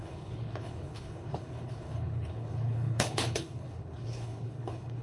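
Kitchen knife tapping and scraping against a plastic measuring cup while leveling off flour, with a pair of sharp clicks about three seconds in and another near the end, over a low steady hum.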